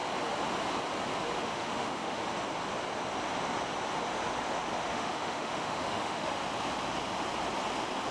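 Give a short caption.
Waterfall water rushing steadily and loudly, a continuous even roar of falling and splashing water.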